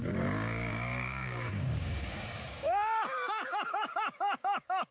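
An engine drones low and steady, wavering a little in pitch. About three seconds in, a person breaks into high-pitched laughter, rhythmic "ha-ha-ha" at about four a second.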